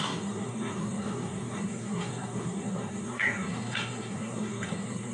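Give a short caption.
Close-up eating sounds of a person biting and chewing juicy watermelon: a scattering of short, wet crunches and slurps with pauses between them, over a steady low hum.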